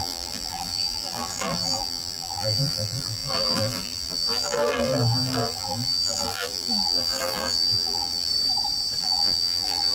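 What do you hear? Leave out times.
Insects trilling in a steady high chorus.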